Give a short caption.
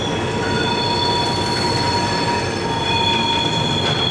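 Railway wheels squealing on curved yard track under a moving DSB class MK shunting locomotive, several high squeal tones that come and go and shift in pitch over the locomotive's steady running rumble, heard from inside its cab.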